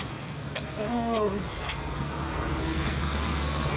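Road traffic on the road beside the footpath: a motor vehicle's low engine drone over steady road noise, growing stronger and steadier in the second half.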